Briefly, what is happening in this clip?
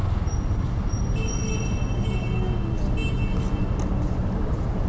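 Motorcycle engine running at low speed with a steady low rumble as the bike rolls slowly.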